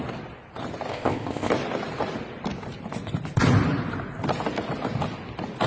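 A volleyball slapped hard once, about three and a half seconds in: a sharp smack that echoes around the sports hall. Fainter taps and thuds of ball handling and steps on the court come before and after it.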